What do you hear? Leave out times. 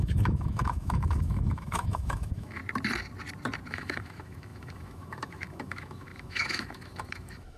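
Socket wrench and metal parts clicking and rattling as bolts are worked loose.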